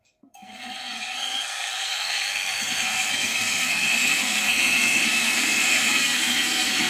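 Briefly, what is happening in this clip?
Black + Decker 550 W corded hammer drill boring through the thin metal lid of a paint tin.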